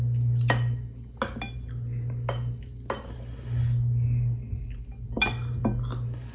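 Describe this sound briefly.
Metal chopsticks and spoon clinking and scraping against ceramic bowls at irregular moments.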